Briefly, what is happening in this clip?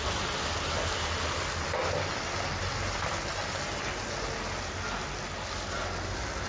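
Sugar syrup simmering in a non-stick pan, a steady bubbling hiss.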